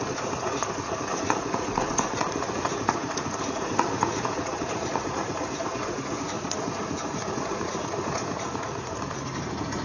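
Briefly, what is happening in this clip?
Small model Stirling engine with a vertical crankshaft and horizontal flywheel running, with light rapid ticking from its moving parts.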